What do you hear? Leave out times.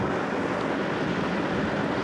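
Steady rushing background noise with a few faint, light ticks.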